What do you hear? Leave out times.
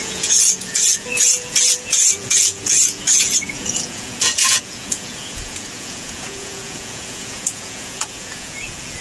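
A knife being sharpened.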